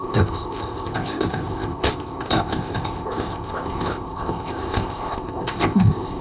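Scrap copper strips and wire clinking and scraping as they are pushed by hand into a crucible: scattered light taps and clicks, over a faint steady hum.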